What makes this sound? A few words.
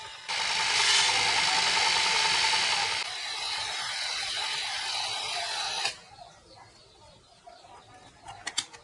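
tape rewinder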